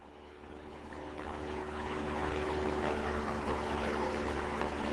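Propeller aircraft engines droning steadily, fading in over the first couple of seconds.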